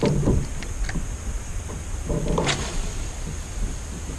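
Soft plop of a wacky-rigged plastic worm landing in calm lake water just after the start, followed by a few faint small splashes and knocks over a low steady hum.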